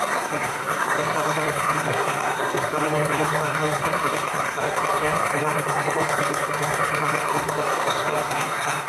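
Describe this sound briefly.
Electric blender motor running steadily with its lid on, a constant hum under a dense whirring noise, blending whole eggs with salt, sugar, garlic, black pepper and vinegar: the first stage of mayonnaise, before any oil is added.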